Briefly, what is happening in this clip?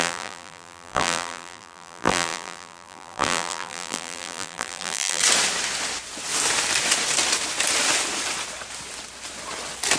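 Stone axe chopping into a hazel sapling's stem.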